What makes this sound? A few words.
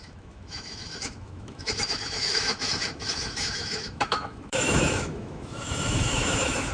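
wood lathe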